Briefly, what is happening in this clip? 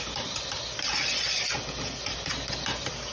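A spoon stirring and scraping in an aluminium pot of heating fat.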